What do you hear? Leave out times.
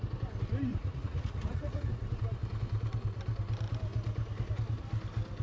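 Motorcycle engine running steadily under way, heard from the rider's seat.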